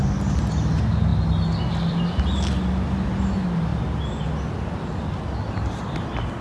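Outdoor ambience: a steady low rumble with shifting tones, faint high chirps in the first half, and scattered light clicks.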